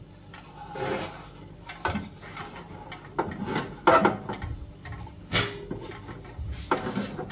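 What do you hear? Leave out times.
Irregular clicks, knocks and scrapes of metal parts being handled as a fan is fitted back into a gas boiler's casing.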